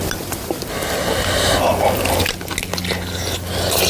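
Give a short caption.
Close-up eating sounds: chewing and biting into braised spicy chicken, with chopsticks and a ladle clicking and scraping on bowls and a metal cauldron lid. A low steady hum runs underneath.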